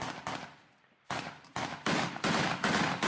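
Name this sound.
gunfire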